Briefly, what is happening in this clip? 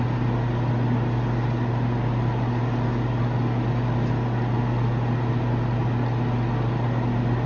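Handheld hair dryer running steadily on one setting, blow-drying protectant on the hair so the weave cap will stick.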